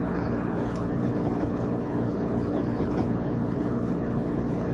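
A steady low mechanical hum with several tones held evenly throughout, the background drone of a running machine.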